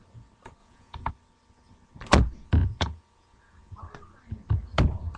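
Irregular knocks and thumps, about half a dozen. The loudest come a little past two seconds in and again about five seconds in.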